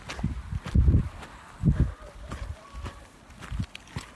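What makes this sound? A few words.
footsteps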